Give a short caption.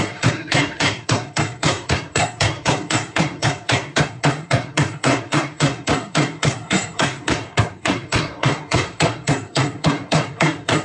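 Hammer chipping slag off a fresh 6013 stick-weld bead on steel angle.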